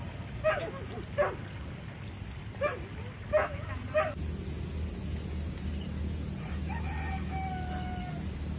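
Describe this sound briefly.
A steady chorus of crickets and other insects.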